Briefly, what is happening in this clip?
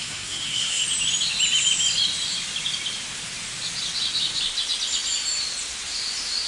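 Birds chirping and twittering in a natural ambience, over a faint low hum.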